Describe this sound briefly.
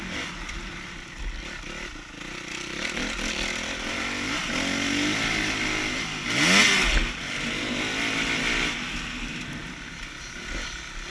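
Motocross bike engine revving hard and dropping back as the bike is ridden on a dirt track, its pitch climbing steeply several times as it accelerates, over a steady rush of wind on the on-board camera.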